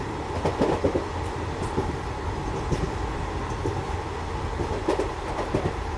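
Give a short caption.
Passenger train coach running along the line.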